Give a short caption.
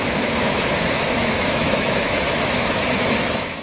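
Water falling in a sheet from a wall fountain and splashing into a shallow channel.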